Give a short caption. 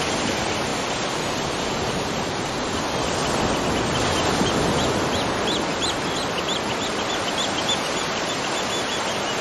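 Steady rushing water.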